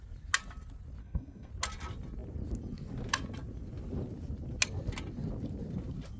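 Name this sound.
trowel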